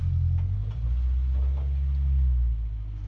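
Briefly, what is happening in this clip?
Off-road truck's engine running at low speed, its pitch rising and falling a little as the throttle changes, with a few light knocks.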